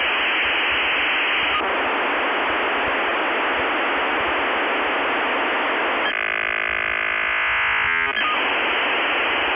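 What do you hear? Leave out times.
Dial-up modem connection sound. It begins with steady and warbling tones.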